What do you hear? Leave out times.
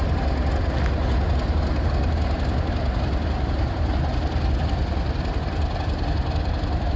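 Class 31 diesel-electric locomotive's English Electric V12 engine running with a steady low rumble as the locomotive moves slowly along the track.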